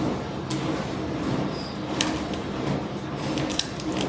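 Sharp clicks of a long-reach utility lighter's trigger as it is worked to light cake candles, a few singly and then a quicker run near the end, over a steady low hum.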